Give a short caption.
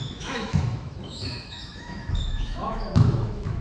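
A basketball bouncing and being dribbled on a hard court, irregular sharp thuds, mixed with short high squeaks of sneakers and players' shouts.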